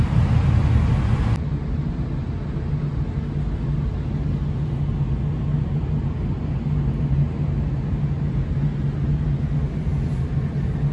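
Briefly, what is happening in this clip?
Passenger train heard from inside the carriage: a steady low rumble of the running train.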